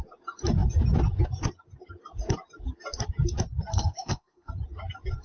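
Irregular taps and clicks of a stylus writing on a tablet surface, a dozen or so spread unevenly, with soft low bumps between them.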